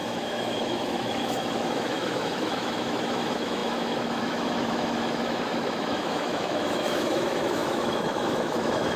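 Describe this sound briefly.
Central air conditioner outdoor condensing units running: a steady compressor hum under the whoosh of the condenser fan.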